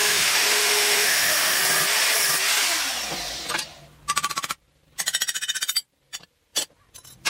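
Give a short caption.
Angle grinder running with a steady hiss and a held whine.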